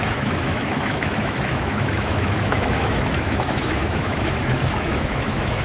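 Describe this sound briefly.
A river flowing steadily over stones.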